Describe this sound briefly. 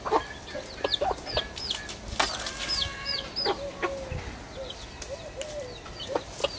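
Domestic chicks peeping in many short, high, falling chirps, with a hen clucking low underneath and a scattering of sharp taps.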